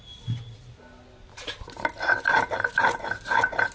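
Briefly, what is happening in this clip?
Stone roller rubbed back and forth on a flat grinding stone (shil-nora), grinding poppy seeds into paste.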